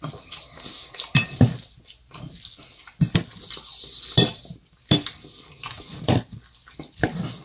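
Metal fork clinking and scraping against a large white salad bowl in several sharp clinks, the loudest near the middle, with chewing of salad between them.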